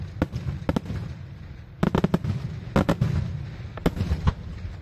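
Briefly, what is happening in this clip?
Daytime aerial fireworks: shells bursting overhead in a dense run of bangs and cracks, one after another, with a low rumble between them.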